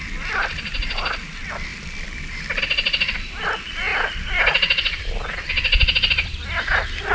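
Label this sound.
frog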